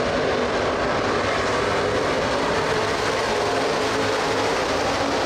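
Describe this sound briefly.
Engines of a field of Street Stock race cars running together as they circle a dirt oval, loud and steady throughout.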